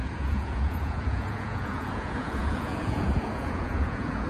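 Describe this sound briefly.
Street traffic: cars passing close by with engine rumble and tyre noise.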